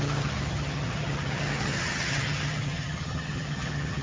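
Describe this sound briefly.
A motorcycle engine running steadily, with an even low rumble and no rise or fall in level.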